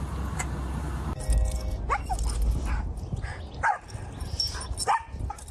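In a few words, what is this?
dog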